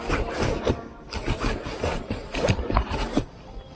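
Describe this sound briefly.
Spinning reel being cranked against a hooked fish, most likely a striped bass.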